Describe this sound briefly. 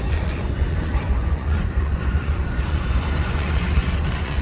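CSX double-stack intermodal freight train's well cars rolling past close by: a steady, unbroken rumble of wheels on rail.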